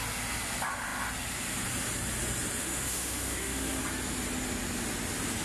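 Mercedes-Benz OH 1626 coach's diesel engine running with a steady low rumble as the bus moves slowly at walking pace.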